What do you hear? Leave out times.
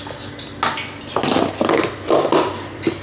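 Plastic food container with shrimp and flour coating being handled and shaken to coat the shrimp.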